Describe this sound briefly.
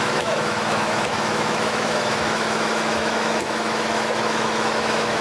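A small engine runs steadily with an unbroken drone. Over it come a couple of faint knocks from a cleaver chopping fish on a wooden block.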